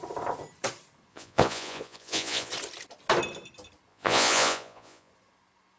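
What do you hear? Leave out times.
Kitchen cupboard doors and drawers slammed shut hard over and over, a string of loud bangs and clatters with short pauses. A teenager is angrily slamming them.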